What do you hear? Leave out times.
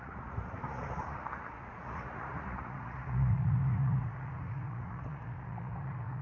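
Road traffic on a bridge.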